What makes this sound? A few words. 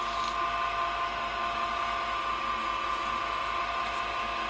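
lathe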